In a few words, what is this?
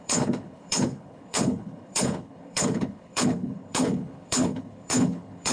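hammer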